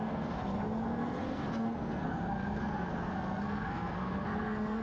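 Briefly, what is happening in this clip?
A drift car's engine revving up and down in repeated rising and falling sweeps, with tire squeal beneath it during a drift run.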